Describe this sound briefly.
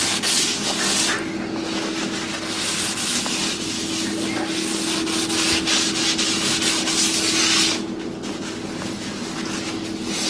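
Paper towels wiping around the inside of a cast iron skillet: a dry, scratchy rubbing in spells of strokes that come and go, over a steady low hum.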